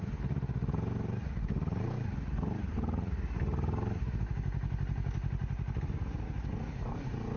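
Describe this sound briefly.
Honda CBR250RR motorcycle engine pulling along on the move, its revs rising and falling with the throttle.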